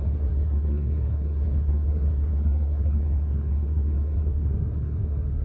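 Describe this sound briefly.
Volvo FL7 truck's six-cylinder diesel engine idling steadily.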